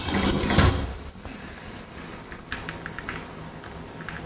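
Metal chain of a hanging oil lamp's raise-and-lower fixture clicking as the lamp is hoisted toward the ceiling: a dull knock about half a second in, then a quick run of light clicks, with a few more later.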